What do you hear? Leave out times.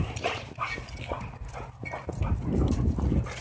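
German Shepherds and a German Shorthaired Pointer in rough play, vocalising in uneven bursts as they wrestle and chase.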